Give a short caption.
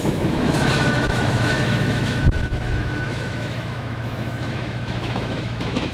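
GO Transit bilevel push-pull commuter train passing a platform at speed. A bell rings in regular strokes as the cab car comes in.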